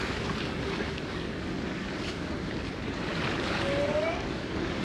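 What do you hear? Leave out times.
Seafront ambience: wind on the microphone over the wash of open water, with a steady low hum of boat engines.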